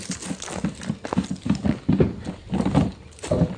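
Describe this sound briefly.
Irregular hollow knocks, clatter and rustling of camping gear being handled and set down.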